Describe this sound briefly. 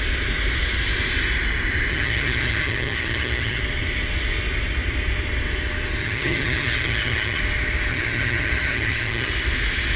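Steady wind rumble on a small action-camera microphone, under a constant high hiss.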